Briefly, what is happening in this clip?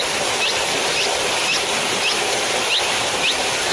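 Bulbul nestlings begging.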